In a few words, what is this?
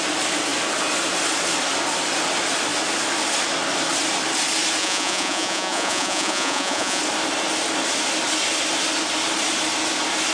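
factory machinery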